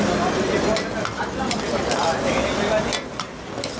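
Metal ladle stirring gravy in a steel pan over a gas flame, the gravy sizzling, with the ladle clinking sharply against the pan several times.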